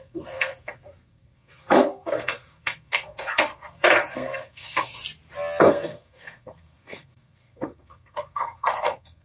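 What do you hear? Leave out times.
Grooming tools and small objects being handled and set down: scattered clicks and knocks, two of them sharp and loud.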